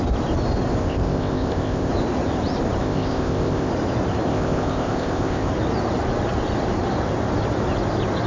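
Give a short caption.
Distant airport ambience: the steady low rumble of the Boeing 777-300ER's GE90 jet engines at taxi power, heard from far across the field.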